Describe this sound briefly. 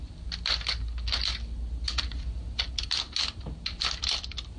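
Hard plastic clicks and taps at irregular intervals from a DX Kerberios toy robot being handled, its arm and dog-head parts shifted and its joints clicking.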